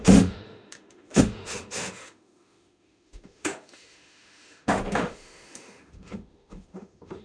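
Metal hand tools clattering and clinking against a lawnmower's wheel and deck as a wheel nut is worked loose: several separate sharp clatters with a short metallic ring, the loudest in the first half-second.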